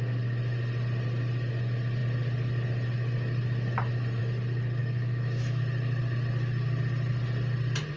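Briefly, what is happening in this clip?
Bandsaw running with a steady motor hum.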